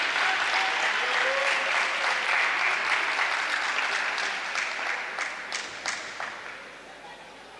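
Audience applauding, the applause thinning out to a few scattered claps about five to six seconds in and then dying away.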